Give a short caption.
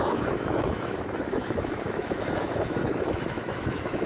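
Wind rushing over the microphone and motorcycle engine noise while riding alongside a motorcycle on the move, a loud, steady rough rush.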